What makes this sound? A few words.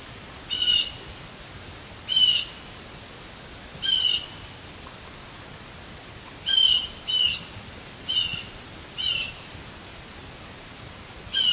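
animal call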